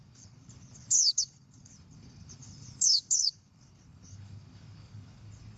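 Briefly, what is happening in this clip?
Oriental white-eye (pleci buxtoni) giving its double call.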